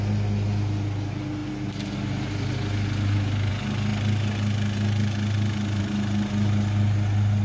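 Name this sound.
riding mower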